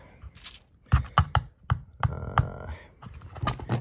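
An irregular series of sharp clicks and light taps, about seven, of small hard items being handled and knocked together.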